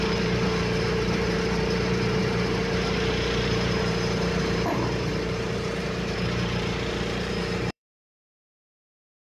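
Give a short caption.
Ship's engine-room machinery running steadily: a loud, even drone with a constant mid-pitched hum, low hums beneath it and a faint high whine.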